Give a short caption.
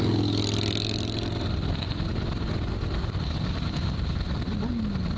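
2007 Honda Shadow Aero 750's V-twin engine running under way, with steady road and wind noise, heard from a low mount by the front wheel.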